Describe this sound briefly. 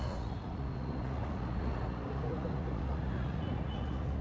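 Steady road traffic noise of vehicles moving past.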